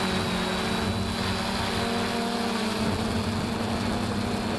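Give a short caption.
DJI F450 Flamewheel quadcopter's four brushless motors and propellers, heard from its own onboard camera, running steadily in flight with a constant hum. Higher tones above the hum waver in pitch as the throttle shifts.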